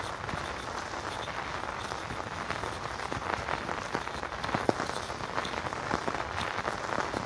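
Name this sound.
rain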